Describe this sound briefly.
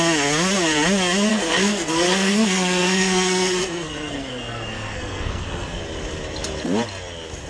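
Dirt bike engine being ridden hard, its pitch rising and falling as the throttle is worked over the bumps.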